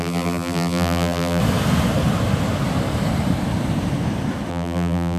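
Ocean surf breaking on a rocky shore, a steady rushing wash that swells and eases, with wind buffeting the microphone.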